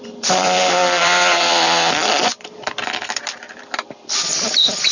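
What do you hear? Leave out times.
Ryobi cordless drill driver boring bolt holes through a dinghy's transom, through the holes of a stainless steel bracket.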